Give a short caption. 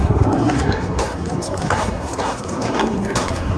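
Footsteps crunching on loose gravel, irregular sharp steps, over a steady low hum.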